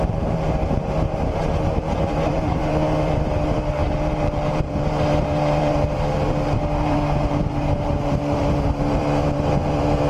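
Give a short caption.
Small sport motorcycle's engine running at a steady pitch while cruising, over a constant rush of noise.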